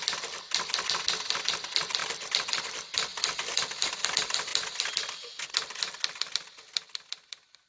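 Typewriter keys clacking in an irregular run of sharp strikes, several a second, thinning out and stopping near the end.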